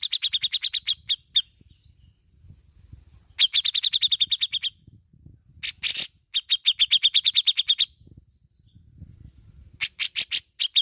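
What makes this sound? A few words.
bulbul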